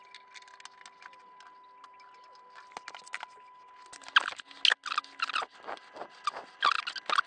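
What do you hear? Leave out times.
Hands working inside the underside of a washing machine.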